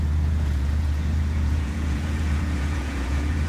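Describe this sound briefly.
Motorboat engine running steadily under way, a low, even hum with the rush of water and wind over it.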